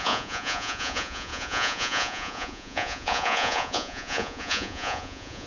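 A vinegar-wetted terry towel rubbing and wiping a humidifier tank's plastic lid: a run of irregular scrubbing strokes, with a louder patch about three seconds in.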